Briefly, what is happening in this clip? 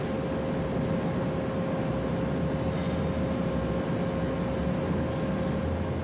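Steel coil processing line with a cluster leveler running: a loud, steady mechanical rumble and hiss with a constant hum as sheet steel runs through the line and off the turning coil.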